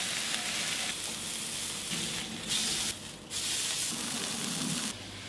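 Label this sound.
frying patty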